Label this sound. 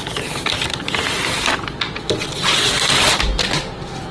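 nail gun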